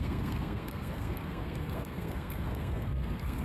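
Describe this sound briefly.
Wind rumbling on the microphone, a steady low buffeting.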